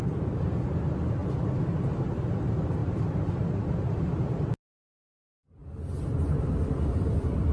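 Airliner cabin noise: a steady, low rumble of engines and rushing air. It cuts off abruptly about five seconds in and fades back in a second later.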